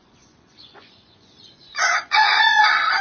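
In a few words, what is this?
rooster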